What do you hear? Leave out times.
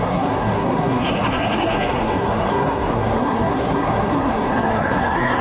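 Steady outdoor background noise.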